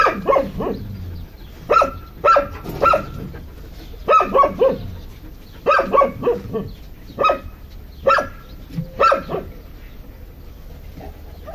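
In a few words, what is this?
dog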